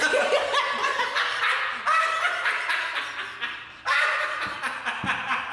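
A group of people laughing hard in high, rapid peals, dying down briefly about four seconds in before starting up again.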